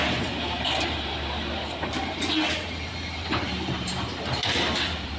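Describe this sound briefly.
Daewoo hydraulic excavator running steadily while it works: irregular clanks and clatter as the bucket dumps earth into a trailer and swings back into the trench.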